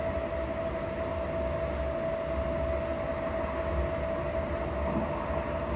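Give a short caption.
Siemens light rail car running along the track, heard from inside the passenger car.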